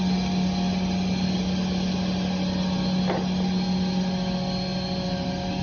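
Machine running with a steady hum and several steady higher tones, with one brief sharper sound a little past halfway through.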